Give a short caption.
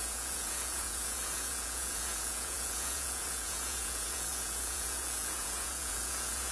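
Central Pneumatic airbrush spraying thinned acrylic paint onto a small model-car part.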